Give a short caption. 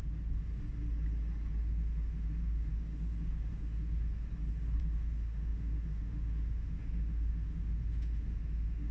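Steady low rumble inside the cabin of a Boeing 777 as it taxis, with its engines running at low power and the aircraft rolling over the concrete.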